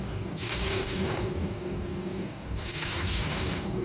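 Paper pages of a printed book being turned by hand: two rustling page sweeps, each about a second long.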